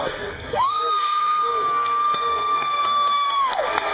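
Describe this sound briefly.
Spectators cheering and shouting in a gymnasium as a volleyball rally is won.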